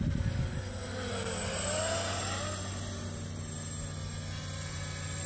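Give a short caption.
Small 250 mm quadcopter's brushless motors and propellers whining in flight.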